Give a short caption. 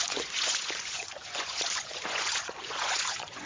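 Boots wading through shallow, muddy floodwater, with a splash and slosh at each step in an uneven run.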